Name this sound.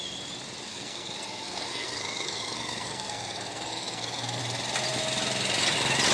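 small engine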